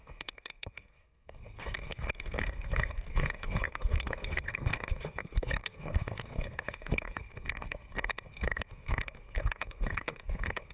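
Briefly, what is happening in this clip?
Loose GoPro HD HERO2 camera mount on a running dog's back, rattling and knocking in a dense, irregular clatter with every jolt: the sign of a loose mount screw.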